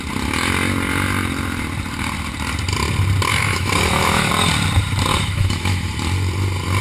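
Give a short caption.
Off-road dirt bike engines idling steadily.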